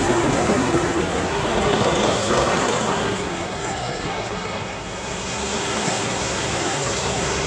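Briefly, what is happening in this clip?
Steady rushing noise of fire-fighting water streams and running fire-apparatus engines and pumps.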